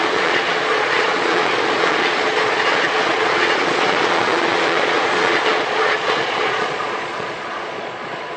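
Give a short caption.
Tokyu 2020 series electric train passing close by at speed, its wheels running steadily on the rails.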